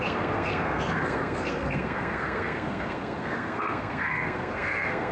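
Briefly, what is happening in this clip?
Red-whiskered bulbuls calling.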